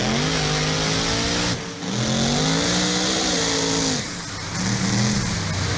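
Drag-racing truck's engine, heard from an onboard camera, accelerating hard down the strip. Its pitch climbs, drops briefly at gear changes about one and a half and three and a half seconds in, then climbs again.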